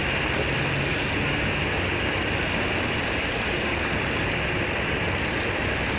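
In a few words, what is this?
insects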